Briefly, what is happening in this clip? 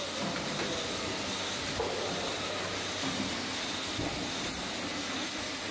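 Syringe assembly machine line running.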